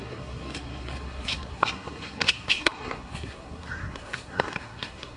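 Tennis play on a court: irregular sharp racket-on-ball hits and footsteps, over a steady low rumble.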